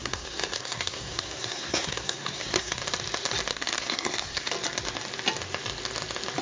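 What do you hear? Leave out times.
Steak searing in hot butter with rosemary, thyme and garlic in a stainless steel sauté pan.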